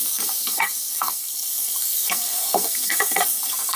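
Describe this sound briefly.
Tap water running into a bathroom sink while rusty kerosene-lamp parts are scrubbed with a toothbrush and rinsed, with scattered knocks and clinks as the parts are handled against the basin.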